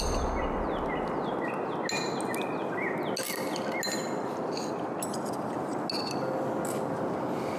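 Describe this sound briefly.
Chopsticks and glassware clinking against dishes at a meal table: scattered light clicks and clinks over a faint steady room hiss.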